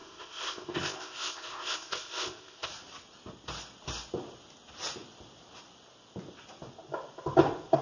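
A hand brushing across a wooden workbench top: a series of short swishing strokes, about two a second, then a brief burst of louder knocks near the end.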